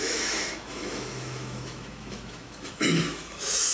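Breath hissed out through the mouth, then a short loud huff about three seconds in followed by a long high hissing exhale: a person breathing against the burn of hot chili peppers.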